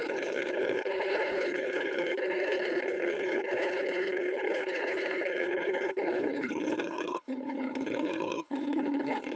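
Howler monkey giving a long, hoarse, loud roar, broken only by two short breaths about seven and a half and eight and a half seconds in. Near the end the roar stops suddenly and siamang calls begin: short whoops that sweep up and down in pitch.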